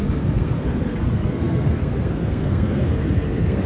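Sea surf breaking and washing up the beach in a steady rush, with wind buffeting the microphone in a low rumble.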